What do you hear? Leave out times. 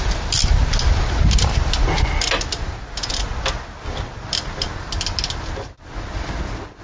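Ratchet wrench clicking in short, irregular bursts while working on the brake caliper bracket bolts.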